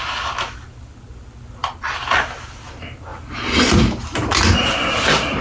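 Soft rustling and handling noises of hands working on a wig and small items, with two knocks a little past halfway.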